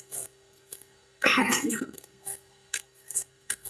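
Tarot cards being handled and shuffled: a series of short, crisp card snaps and flicks, with one longer rustle about one and a half seconds in.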